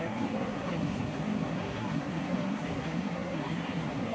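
A steady low mechanical hum over the constant hiss and bubble of hot oil, as batata vadas deep-fry in a large kadai.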